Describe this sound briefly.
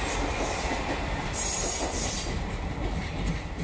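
Indian Railways passenger coaches rolling past close by at speed: a continuous loud rumble and clatter of wheels on rail with a faint high steady whine.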